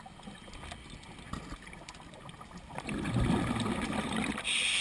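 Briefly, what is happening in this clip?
Scuba diver breathing through an open-circuit regulator underwater.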